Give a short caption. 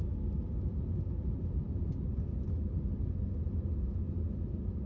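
Inside the cabin of an Airbus A321neo during takeoff: the Pratt & Whitney PW1100G geared turbofans spool up to takeoff thrust.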